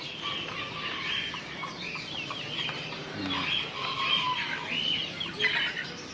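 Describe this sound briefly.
Many caged birds chirping and calling at once: a dense, continuous chorus of short high chirps.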